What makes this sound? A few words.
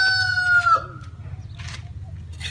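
rooster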